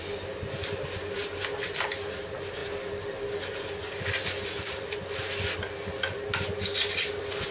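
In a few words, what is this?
hand tools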